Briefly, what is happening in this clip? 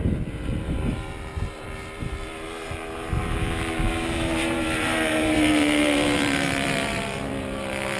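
Radio-controlled Extra 260's YS 120 glow engine running a straight pipe, flying overhead, its pitch sweeping up and down as the plane passes and changes throttle.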